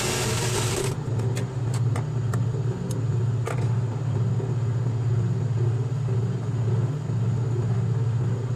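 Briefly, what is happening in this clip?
Industrial buttonhole sewing machine, its motor humming steadily.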